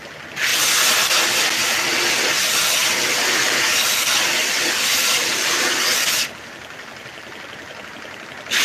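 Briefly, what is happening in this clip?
Homemade belt sander sanding small pieces of wood: a loud, steady hiss of wood on the abrasive belt.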